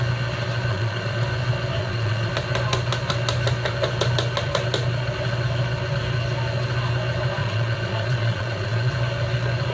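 Stand mixer's motor running steadily, its beater churning a thick, doughy batter in a steel bowl. A quick run of sharp clicks comes about two to five seconds in.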